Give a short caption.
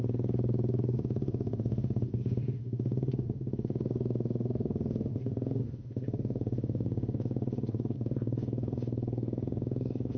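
A small engine running steadily close by.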